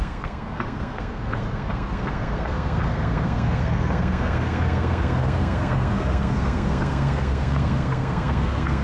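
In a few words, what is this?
footsteps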